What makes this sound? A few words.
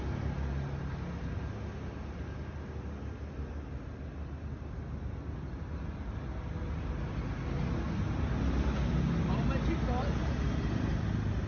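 road traffic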